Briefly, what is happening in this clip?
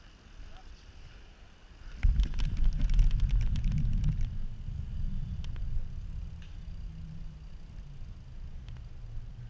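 Wind buffeting the microphone of an action camera on a bicycle descending a paved road, a dense low rumble with frequent small knocks and rattles from the bike over the surface.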